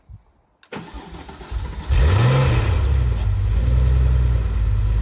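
Cold start of a 1995 Porsche 993 Carrera 2's air-cooled 3.6-litre flat-six. The starter cranks for about a second, the engine catches, flares up in revs, then drops back and settles into a steady idle.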